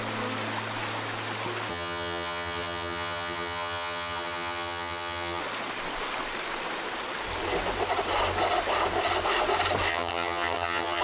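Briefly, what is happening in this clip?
Wood being turned by hand on a pole lathe.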